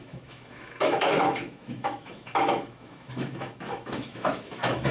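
A few sharp clacks and rattles from a box of chalk being handled and set down on a desk, the loudest about a second in and another near the middle.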